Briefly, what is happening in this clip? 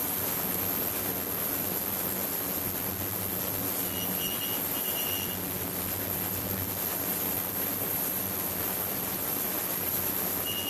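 Ultrasonic tank running: a steady hiss of water agitated by ultrasound, with a thin high-pitched whine and a low hum underneath.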